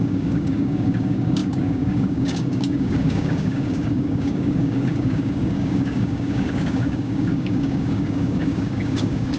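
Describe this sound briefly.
Cabin noise inside a Boeing 777-300ER landing.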